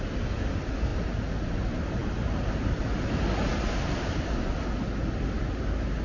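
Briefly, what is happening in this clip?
Sea waves breaking on the beach, a continuous rushing surf, with gusty wind buffeting the microphone.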